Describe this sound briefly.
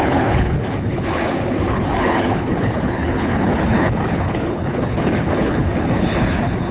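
Four-engined Boeing 747-400F freighter climbing out after takeoff, its jet engines running at climb power: loud, steady jet noise.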